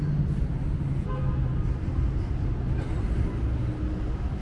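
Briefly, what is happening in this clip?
Steady low rumble of city street traffic from cars driving along the road alongside.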